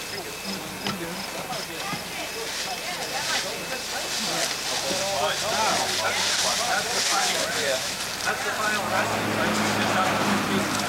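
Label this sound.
crowd chatter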